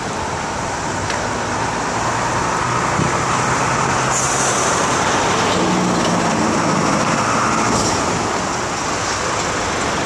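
Steady road traffic noise, with a large vehicle's engine growing louder and then fading as it passes about midway through, and a brief hiss as it approaches.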